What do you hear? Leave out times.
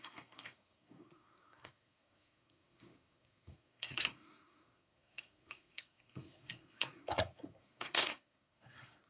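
Light metallic clicks, scrapes and taps of a steel lock pick working in a small brass lock cylinder, with the lock being handled, coming in scattered bursts.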